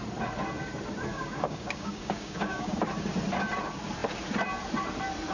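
Small 0-4-0T saddle-tank steam locomotive rolling slowly past at close range, hissing steam, with scattered short knocks and clanks.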